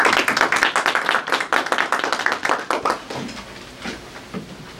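A small audience applauding, dense for about three seconds and then dying away to a few scattered claps.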